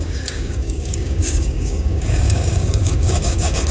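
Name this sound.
pencil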